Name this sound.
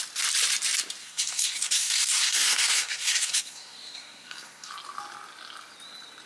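aluminium foil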